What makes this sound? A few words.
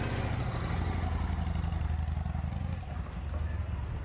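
motorcycle engine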